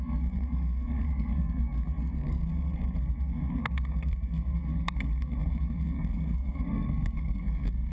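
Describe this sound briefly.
Steady wind rumble on a GoPro's microphone while riding a road bike, with a few brief sharp clicks.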